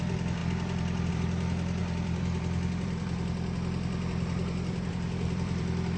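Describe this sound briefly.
1940 Allis-Chalmers B tractor's four-cylinder engine running steadily at a low, even speed as the tractor is driven, heard from the driver's seat.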